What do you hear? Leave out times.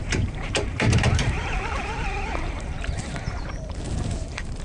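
Low wind rumble on the microphone.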